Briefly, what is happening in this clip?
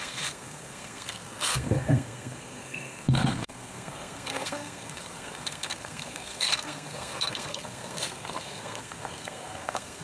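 A flying insect buzzing close by, coming and going.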